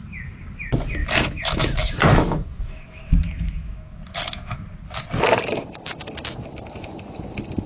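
Small hand ratchet clicking as bolts are backed out. There are scattered clicks and a knock in the first half, then rapid, continuous ratcheting from about halfway in.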